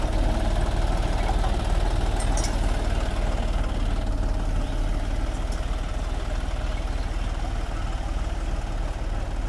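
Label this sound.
tractor engine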